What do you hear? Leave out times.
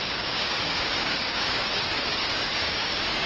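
Loud, steady static hiss that covers the whole soundtrack, with no other sound standing out.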